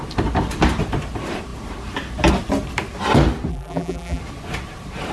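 Knocks, clicks and scrapes of a 2011 Cadillac STS door window glass being fed down into the door from the outside, front edge first, bumping against the door frame; one knock about three seconds in is the loudest.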